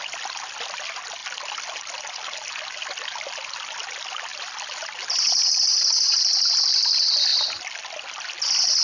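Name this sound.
crested jay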